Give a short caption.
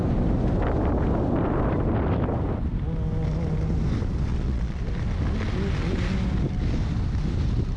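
Wind buffeting the microphone.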